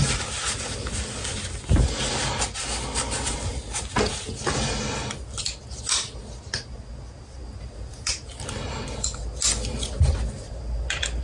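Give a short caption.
Small clicks and light scraping as a folding knife is reassembled by hand, its screws driven back in. A few sharp clicks stand out.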